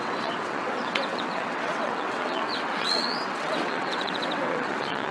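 Small songbirds chirping, with a quick trill of about five notes near the middle of the clip and a rising chirp a little after two and a half seconds in, over a steady outdoor background rush.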